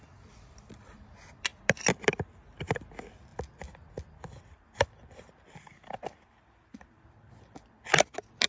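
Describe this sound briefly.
Irregular sharp metallic clinks and taps of hand tools such as a wrench being handled against engine parts.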